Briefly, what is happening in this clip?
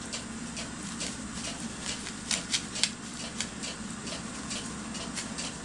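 Crinkling and crackling of a thin sheet of copper metal leaf as it is handled.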